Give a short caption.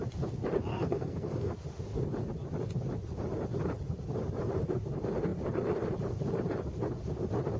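Wind buffeting the microphone.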